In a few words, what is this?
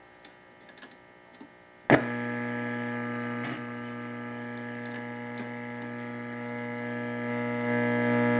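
radio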